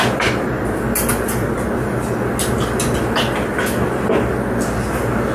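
A spoon and chopsticks clicking against rice bowls during a meal: about six short, sharp clicks, the loudest about four seconds in, over a steady low hum.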